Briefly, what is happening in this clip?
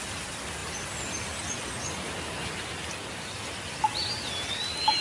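Steady rain falling.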